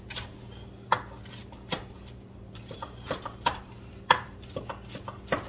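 Knife cutting baked baguette into cubes on a cutting board: irregular sharp knocks of the blade hitting the board, about two a second.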